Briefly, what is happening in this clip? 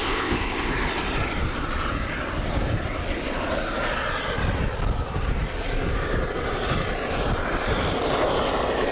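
Passenger train running behind Beyer-Garratt steam locomotive 6029, heard from an open carriage window. Steady wheel-on-rail noise from the carriages, with the locomotive working ahead.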